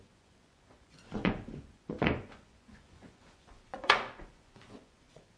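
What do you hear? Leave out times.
Hardwood chair legs and stretchers being struck to seat them in their sockets during assembly: a series of sharp wooden knocks.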